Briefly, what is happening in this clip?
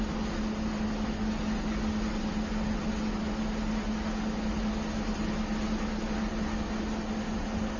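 Bus engine running at steady highway speed, heard from inside the front of the bus: an unbroken low drone over road and wind noise, holding steady throughout.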